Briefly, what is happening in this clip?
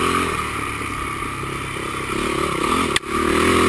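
Honda TRX450R quad's single-cylinder four-stroke engine running under load, revving up and down, with the machine rattling and clattering over rough ground.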